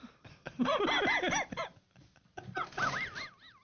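Men laughing: a run of short rapid laughs about a second in, then a high, wavering squeal of laughter near the end.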